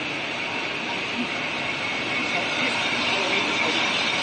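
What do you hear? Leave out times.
Steady running noise of a flexo printing machine with its die-cutting unit and conveyor.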